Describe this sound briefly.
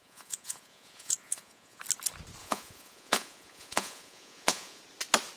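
Kukri-style machete chopping and splitting wood in sharp strikes.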